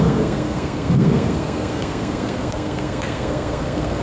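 Two dull, low thumps about a second apart, then two light clicks, as playing pieces are handled on a tabletop board game.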